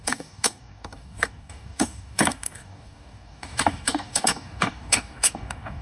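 Hammer striking a steel punch to tap pins out of the shift rails and forks of a Peugeot BA10 five-speed manual transmission: a few spaced, sharp metallic taps, then a quicker run of taps in the second half.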